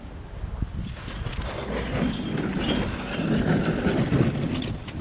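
Blue masking tape being peeled off a freshly primed sheet-metal bus panel: a crackling rip full of small clicks that builds about a second in and runs for several seconds, over a low rumble of wind on the microphone.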